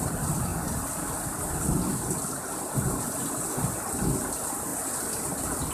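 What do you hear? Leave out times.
Heavy rain falling in a thunderstorm, a steady hiss.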